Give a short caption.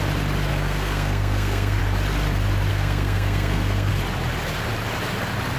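Outboard motor of a following coaching launch running steadily, with water rushing past the hull.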